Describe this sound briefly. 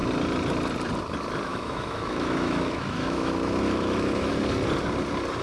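Suzuki DR-Z400S single-cylinder four-stroke engine riding up a rocky dirt trail, its revs rising and falling repeatedly with the throttle.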